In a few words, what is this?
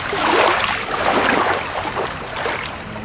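waves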